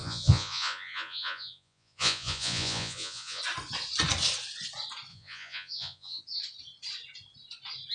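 Two sled dogs play-wrestling on a rug: irregular scuffling, rustling and mouthing noises, with a few low thuds near the start. The sound drops out completely for a moment about one and a half seconds in.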